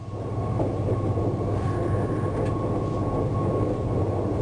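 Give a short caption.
Bombardier B 82500 (AGC) railcar under way in diesel mode, heard from inside the driver's cab: a steady engine drone over rumbling wheel and track noise.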